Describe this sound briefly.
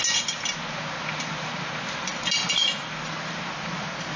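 Small hard objects clinking and tapping as they are handled and moved about on a table, in a dozen or so scattered light clicks, over a faint steady hum.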